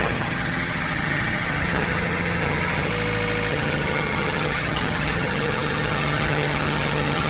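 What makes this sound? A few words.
tractor engine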